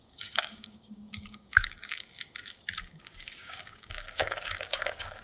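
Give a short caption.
Silicone spatula stirring beaten egg into creamed butter in a glass bowl.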